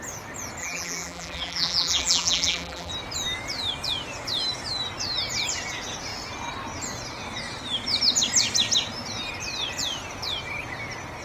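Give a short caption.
Several songbirds chirping and calling over a faint steady background hiss: many short, high notes that slide down in pitch, coming in clusters.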